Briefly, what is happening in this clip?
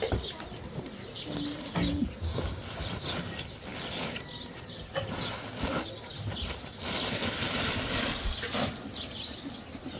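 Small birds chirping in quick, repeated short notes, with scattered rustling as goat hair, a cloth sheet and a plastic bag are handled.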